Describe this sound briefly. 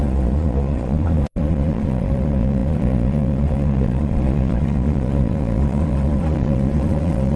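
Steady drone of a Peterbilt semi-truck's diesel engine and tyre noise heard inside the cab at highway cruising speed.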